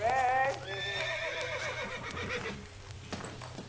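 A horse whinnying: one long call with a shaking, wavering pitch that fades out about three seconds in.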